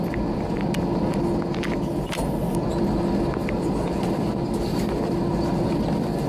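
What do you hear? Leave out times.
Cabin noise inside an Airbus A321 rolling along the ground: the jet engines and airflow make a steady rushing noise with a steady hum, with many light clicks and rattles from the cabin.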